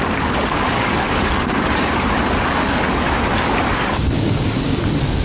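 Shallow stream water rippling and trickling over a submerged log, a steady watery hiss that softens about three-quarters of the way through.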